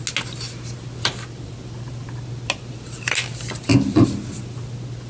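Scattered light clicks and taps of painting supplies being handled on a tabletop, the loudest a sharp click about three seconds in, followed by two duller knocks, over a faint steady hum.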